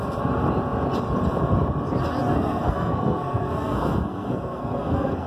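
Tour boat's engine running steadily, with wind buffeting the microphone.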